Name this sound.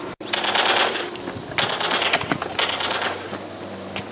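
gunfire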